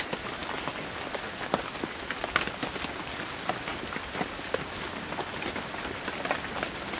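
Steady rain falling on wet cobblestones and into small puddles: an even hiss with individual drops splashing sharply here and there.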